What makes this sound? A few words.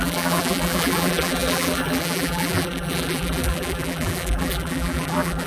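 traffic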